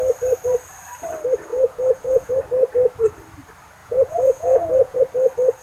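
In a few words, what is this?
bird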